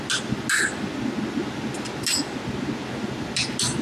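Steel hand wrenches clicking against bolts and nuts as the mounting bolts are tightened with an Allen wrench and an adjustable wrench: about six sharp metallic clicks at irregular intervals, the loudest about half a second in.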